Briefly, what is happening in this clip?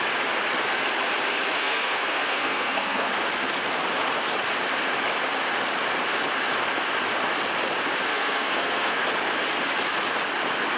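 Steady rush of wind and rail running noise from a regional train travelling at speed, heard from its open window.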